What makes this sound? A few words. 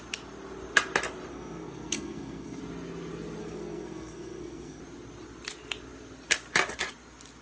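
pen cap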